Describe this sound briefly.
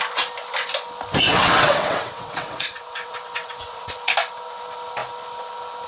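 Scattered clinks and knocks of hand tools and exhaust parts as a snowmobile's exhaust pipe is swapped, over a steady hum.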